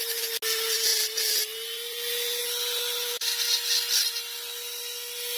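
Handheld Dremel-type rotary tool running at high speed with a steady whine, its small bit grinding out a hole in an aluminum throttle housing; the grinding is heaviest at the start and turns patchy, then drops away while the motor keeps spinning, as the bit snaps off.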